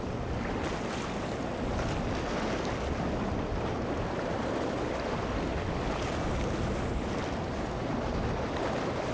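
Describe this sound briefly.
Sea waves washing and breaking against a rock jetty, rising and falling in small surges, with wind buffeting the microphone and a faint steady low hum underneath.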